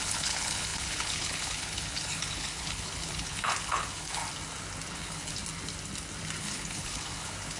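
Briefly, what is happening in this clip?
Beaten egg frying in a hot oiled pan with tomato, sizzling steadily with a fine crackle as it is stirred.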